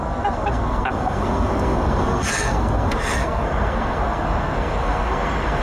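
A man's two short breathy laughs, about two and a half and three seconds in, over a steady low background hum.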